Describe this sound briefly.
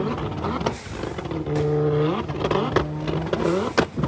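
Performance car engines revving hard again and again, the pitch climbing and falling, with sharp exhaust pops and cracks between revs.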